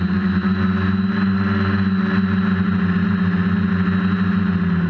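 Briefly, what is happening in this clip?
DJI F450 quadcopter's motors and propellers buzzing loudly and steadily, picked up by the GoPro on board. The pitch wavers and dips briefly a few times.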